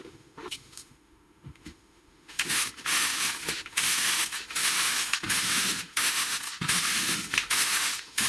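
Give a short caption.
Silver Reed LK150 knitting machine carriage pushed along the needle bed, clicking and rattling over the needles. It goes in several short, slow pushes as the first row after the cast-on is knitted carefully.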